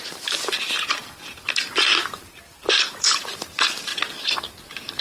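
A person chewing a crunchy candy stick, irregular crisp crunches coming one after another with short pauses between them.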